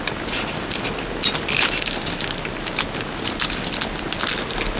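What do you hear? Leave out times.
Aluminium foil crinkling faintly in the fingers as the flaps of a cross cut in a foil-wrapped homemade exhaust gasket are folded back, an irregular run of small crackles.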